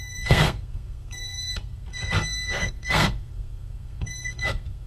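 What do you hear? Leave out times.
Cordless drill-driver run in short bursts to drive a 3D-printed plastic drywall anchor into drywall. Its motor gives a steady high whine in four bursts, with sharp crunching knocks between and during them as the anchor's threads bite into the wall.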